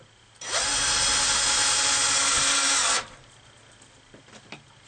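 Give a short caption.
Cordless drill driving a self-drilling screw into the screen door.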